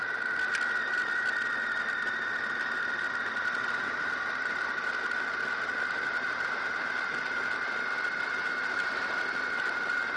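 Riding noise from a moving BMW R1200 GS motorcycle, dominated by a steady high-pitched whistle over wind and engine noise. The whistle dips in pitch briefly near the end.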